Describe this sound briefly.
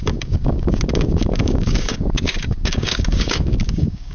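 Handling noise on a handheld camcorder's microphone: a low rubbing rumble with many quick clicks and rattles.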